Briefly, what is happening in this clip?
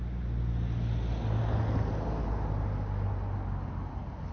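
Motor vehicle noise.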